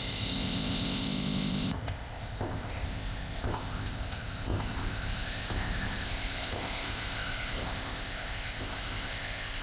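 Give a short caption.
Jeep Wrangler Rubicon's engine running under load as the SUV crawls up a steep bank off-road, the revs rising and falling.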